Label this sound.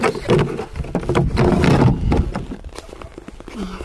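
footsteps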